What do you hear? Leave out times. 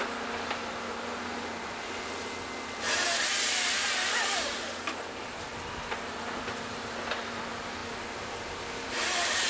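Volvo EC210 excavator's diesel engine running steadily under hydraulic load while its LogMax 7000XT harvester head processes a eucalyptus stem.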